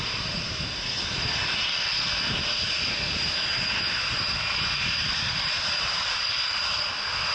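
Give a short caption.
Panavia Tornado's twin RB199 turbofan engines running at taxi power: a steady high-pitched whine over a continuous hiss of jet noise.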